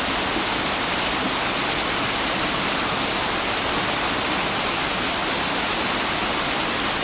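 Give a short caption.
Small waterfall tumbling over boulders into a rocky stream, a steady, even rush of water with no change.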